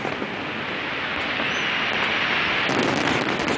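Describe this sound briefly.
Aerial fireworks display.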